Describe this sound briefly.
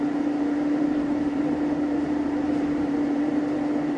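Hydraulic elevator running as the car travels.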